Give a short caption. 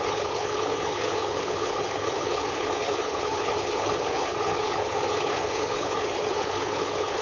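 Bench metal lathe running at a steady speed: an even motor hum with a constant whine that does not change.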